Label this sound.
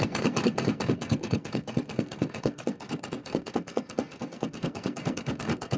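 seat belt buckle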